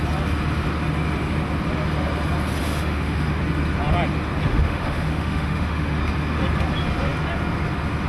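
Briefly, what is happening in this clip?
Engines running steadily.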